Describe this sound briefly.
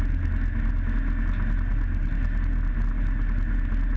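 Light experimental aircraft's piston engine and propeller running at low power, heard from inside the canopied cockpit.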